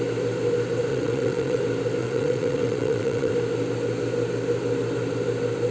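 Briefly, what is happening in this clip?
A steady machine hum: a small motor running evenly, with several fixed low tones and no change throughout.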